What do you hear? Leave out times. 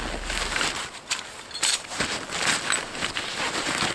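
Handling a canvas gear bag on packed snow: rustling of stiff fabric and a run of small clicks and knocks as gear is taken out and set down.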